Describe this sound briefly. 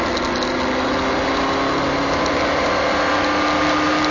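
BMW K1200S motorcycle's inline four-cylinder engine running under way at a steady cruise.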